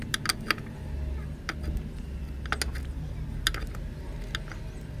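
Steel spanner clicking against the clutch-cover nut of an old cast-iron Royal Enfield Bullet as the nut is tightened: short, sharp, irregular metal clicks over a low steady hum.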